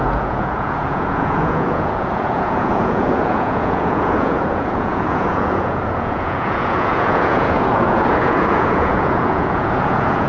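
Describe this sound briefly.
Dual-carriageway traffic going by: articulated lorries and cars passing one after another, their diesel engines and tyre noise making a steady rush that swells and eases with each pass.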